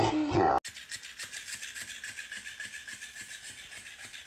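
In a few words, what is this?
cat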